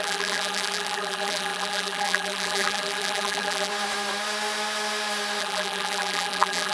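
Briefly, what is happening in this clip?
Lawn mower engine running steadily while mowing, in a recording sped up fourfold. The pitch holds even.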